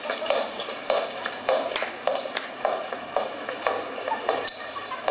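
High-heeled shoes walking on a hard floor, about two steps a second, heard through a hall's loudspeakers.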